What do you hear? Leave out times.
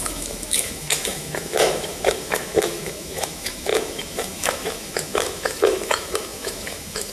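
Close-miked eating sounds: a person biting and chewing steamed snake and fresh tomato, a steady run of sharp, irregular crunching clicks.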